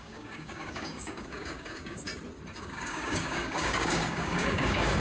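Wheels of a pushed shopping cart rolling over a tile floor, a rumble that grows louder toward the end as the cart crosses into the elevator car.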